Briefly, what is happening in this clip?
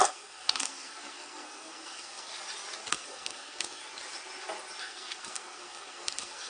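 Palette knife scraping and spreading whipped cream over a cake's sides for a crumb coat.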